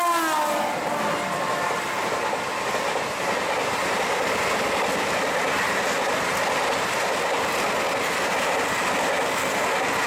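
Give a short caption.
Electric locomotive's horn sounding as the train runs through at speed.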